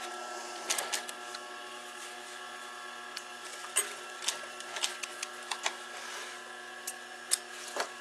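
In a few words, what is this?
sewing machine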